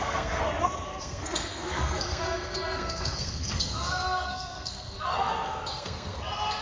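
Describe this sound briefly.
Basketball dribbled and bouncing on a hardwood gym floor during live play, with players and spectators calling out in a large gym.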